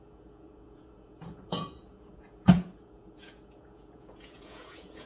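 A bread machine's plastic lid is shut with one heavy thump, just after a sharper knock with a brief metallic ring. Later comes soft rustling as a ball of bread dough is handled.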